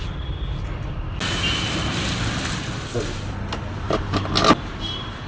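Steady low background rumble, with a few sharp plastic clicks and knocks about three and a half to four and a half seconds in, the loudest near the end, as a control valve head is handled and fitted onto the top of a water softener's resin vessel.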